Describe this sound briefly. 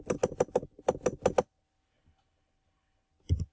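Typing on a computer keyboard: irregular keystrokes in quick flurries separated by short pauses. A faint steady hum runs underneath.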